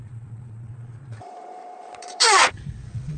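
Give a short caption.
Cordless drill motor run in short bursts while driving air-suspension valve fittings.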